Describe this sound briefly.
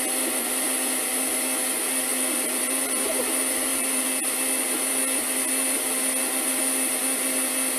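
Countertop blender running steadily on its smoothie setting, grinding up a roast beef sandwich, fries, soda and a few ice cubes into a liquid.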